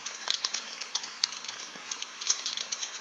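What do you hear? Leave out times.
Computer keyboard being typed on.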